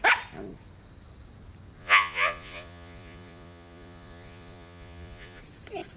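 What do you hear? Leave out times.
A dog barking.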